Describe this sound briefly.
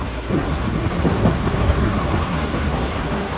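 A car fording a shallow river: water splashing and rushing hard against the front wheel and body, over the engine's low running.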